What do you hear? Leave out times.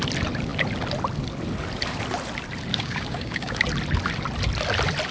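Ocean surf washing onto a beach in slow swells.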